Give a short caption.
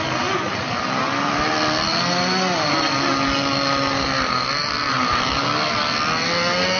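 Small engines of radio-controlled model boats running and revving on the water, the pitch wavering up and down.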